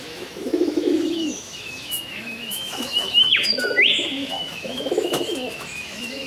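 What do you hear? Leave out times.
Common wood pigeon cooing in repeated low phrases.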